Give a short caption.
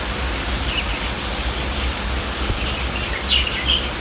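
Steady outdoor background noise with a low rumble, dotted with scattered short bird chirps.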